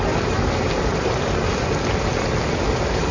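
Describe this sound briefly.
Jjajang tteokbokki simmering in a wide pan, the thick black-bean sauce bubbling steadily.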